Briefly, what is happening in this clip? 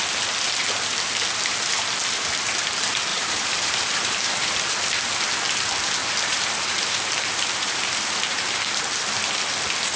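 Heavy rain pouring steadily, with many close drops ticking sharply through the hiss.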